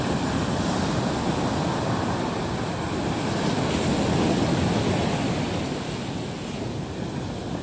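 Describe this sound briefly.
Sea waves breaking and washing onto the shore.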